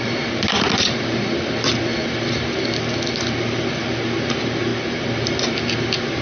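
A quick clatter of small clicks about half a second in, then a single tick and a few faint taps: wooden craft sticks being handled and set down on a tabletop. A steady low room hum runs underneath.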